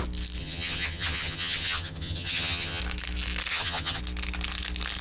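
Small toy blind-pack packaging being opened by hand: a dense, irregular crinkling and crackling of thin packaging, with a steady low hum beneath.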